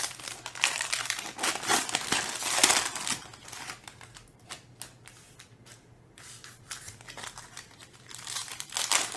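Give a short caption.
Foil trading-card pack wrappers being torn open and crinkled by hand, in three or four spells of crackling with quieter pauses between.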